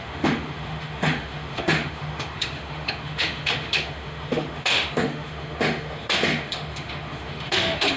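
Sharp, irregular knocks, one or two a second, like hard blows on wood or metal, over the steady low hum of running sawmill machinery.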